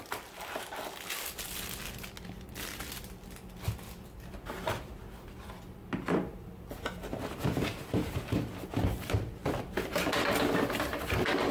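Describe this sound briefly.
A cardboard camera box and its packaging being handled: the lid lifted off and folded flaps opened, with rustling, crinkling and occasional light knocks.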